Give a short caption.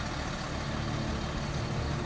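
Truck-mounted mobile crane's engine running steadily.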